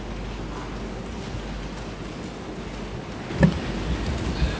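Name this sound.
microphone room tone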